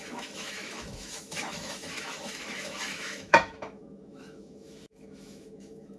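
Wooden spatula stirring and scraping dry semolina around a nonstick wok: a gritty rustle with repeated scrape strokes. A little past halfway comes a single sharp knock, and the stirring stops.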